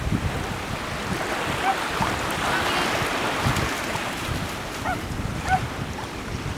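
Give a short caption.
Small waves washing and lapping at the shoreline, with wind buffeting the microphone; a few short, high chirps come through now and then.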